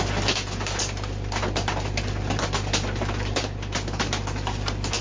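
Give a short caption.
Heavy rain on a tin roof: a dense, continuous popping of drops, with a steady low hum underneath.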